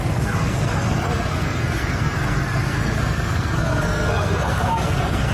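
Busy street ambience: scattered chatter from a crowd of shoppers over a steady low rumble of passing motorbike traffic.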